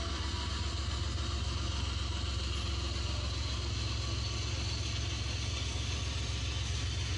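Diesel locomotive engine running steadily, a loud low rumble with an even mechanical hiss above it.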